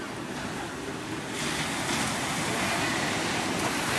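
Sea waves washing with a steady hiss, and wind buffeting the microphone; the rush of water swells louder about one and a half seconds in.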